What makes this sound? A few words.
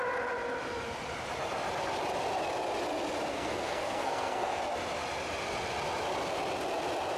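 freight train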